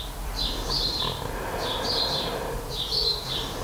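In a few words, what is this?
bird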